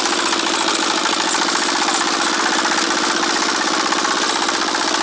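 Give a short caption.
Single-cylinder diesel engine of a two-wheeled walking tractor running steadily while it drives a rotary tiller through soil.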